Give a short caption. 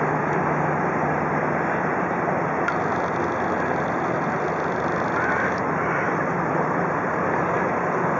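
Steady low mechanical hum from a Czech push boat's diesel engines running under way while pushing loaded barges, blended into an even wash of traffic noise.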